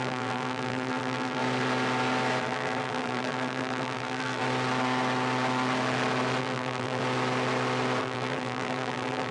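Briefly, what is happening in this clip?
Rans ultralight aircraft's engine and propeller running steadily at high power through the takeoff roll and climb-out, heard from inside the cockpit.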